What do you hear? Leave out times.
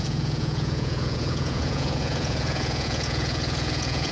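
Grégoire grape harvester's diesel engine running steadily and loudly close by.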